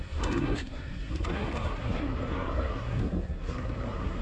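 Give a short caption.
Wind buffeting the microphone and knobby tyres rumbling over a dirt trail as a downhill mountain bike rides fast, with sharp knocks and rattles from the bike over bumps and jumps.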